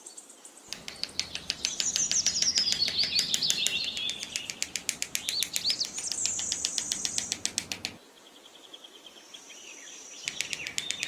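A small wooden mallet taps rapidly and lightly on thin wooden sticks, driving them into sand, while birds chirp over it. The taps and birdsong cut off abruptly about seven and a half seconds in and start again about two seconds later.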